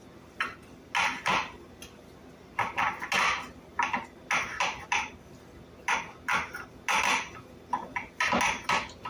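Irregular light clicks and taps of a metal muffin tin knocking on a cutting board and against fingers as pizza dough is pressed into its cups by hand.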